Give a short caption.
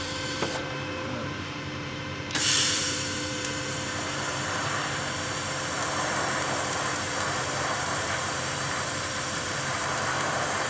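TIG welding arc on stainless steel from a Vevor TIG 210A inverter welder: a steady buzzing hiss over the machine's hum, with small sharp ticks now and then.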